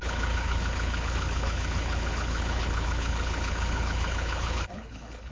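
Steady engine and road noise inside a moving vehicle, with a low rumble and a faint steady whine. It starts abruptly just after a short spoken word and cuts off suddenly about four and a half seconds in, giving way to a quieter outdoor background.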